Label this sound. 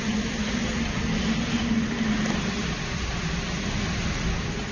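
hurricane wind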